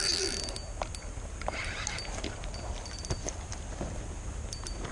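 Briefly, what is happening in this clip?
Spinning reel being cranked in short spurts as a lure is retrieved, a light clicking rattle with a thin gear whine, separated by quieter pauses.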